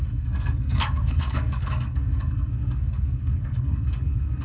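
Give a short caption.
A truck engine running steadily with a low rumble.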